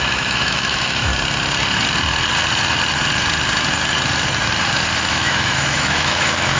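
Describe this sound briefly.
Small engine of a lure-coursing machine running steadily as it pulls the lure.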